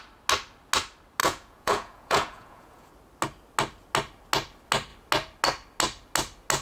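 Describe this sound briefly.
Hammer driving nails into timber.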